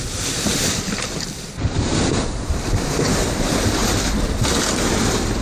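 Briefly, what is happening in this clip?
Clear plastic garbage bags rustling and crinkling as they are pulled open and shifted around, with scattered short knocks and crackles.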